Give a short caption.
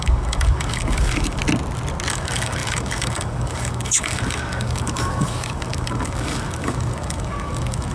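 A razor-blade scraper scratching quietly at old window adhesive on a car's quarter-window frame. Shattered glass fragments crackle as they come loose, with a few sharp clicks.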